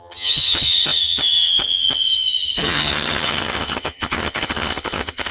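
A long whistle falling slowly in pitch, then a bang about two and a half seconds in followed by dense crackling: the sound of a whistling firework bursting, laid over the end card.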